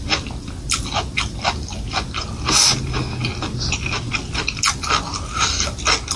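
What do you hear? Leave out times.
A person chewing and biting food close to the microphone: cooked tomato and soft noodles from a spicy noodle soup. The chewing is made up of wet mouth clicks and smacks, with a few louder ones scattered through.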